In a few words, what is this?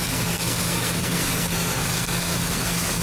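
frying batter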